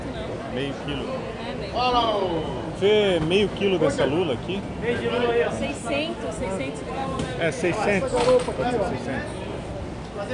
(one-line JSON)
{"title": "Carnival reharsal at the public market in Florianópolis, Brazil", "description": "Listining to the carnival warm up while buying some fresh squids.", "latitude": "-27.60", "longitude": "-48.55", "altitude": "7", "timezone": "Europe/Berlin"}